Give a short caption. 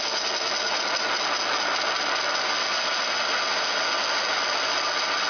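ACER 1760G geared-head engine lathe running while a carbide insert turns a hardened Stellite tip (mid-to-high 50s Rockwell C): a steady machine whine with a high squeal and the hiss of the cut.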